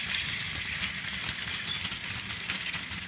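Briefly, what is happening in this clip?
Motorized toy Thomas the Tank Engine running on plastic track while pulling five cargo cars: a whirring gear motor with many rattling clicks from the wheels and cars.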